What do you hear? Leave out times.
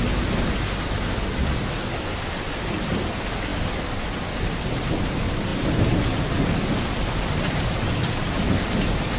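Steady heavy rain with dense drop patter and low rumbles of thunder rolling through.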